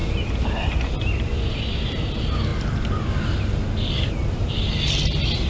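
Outdoor ambience: a steady low wind rumble on the microphone, with several short, high bird calls over it.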